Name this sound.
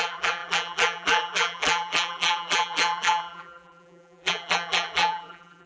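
wrench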